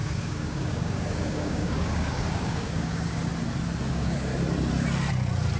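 Low, steady engine hum of a motor vehicle, growing louder about five seconds in.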